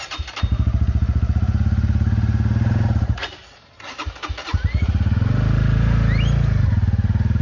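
Honda Winner X motorcycle's single-cylinder engine starting and running steadily, falling quiet for a moment about three and a half seconds in, then starting and running again.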